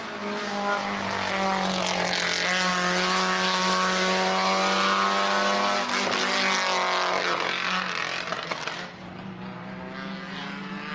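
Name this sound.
race car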